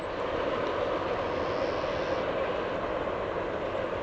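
Freight train cars rolling away on the rails: a steady rumble of steel wheels on track.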